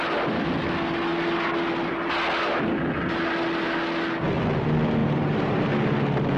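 Propeller fighter plane engine droning over a dense rumble. A steady tone runs through the first part and gives way to a lower one about two-thirds in.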